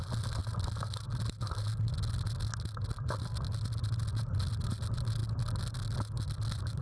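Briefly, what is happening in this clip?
Mountain bike ridden fast along a dirt trail: a steady loud low rumble of wind on the microphone, with constant rapid rattling and knocking from the bike over the rough ground.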